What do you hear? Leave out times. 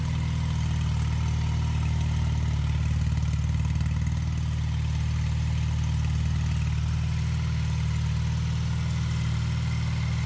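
Triumph 5TA's 500 cc parallel-twin engine idling steadily.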